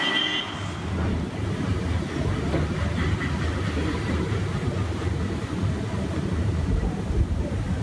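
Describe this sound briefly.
A passenger train in motion, with the steady noise of wheels and carriage on the rails.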